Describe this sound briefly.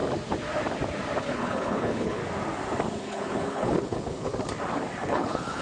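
Wind buffeting the microphone of an electric scooter riding through city traffic, with the noise of cars passing.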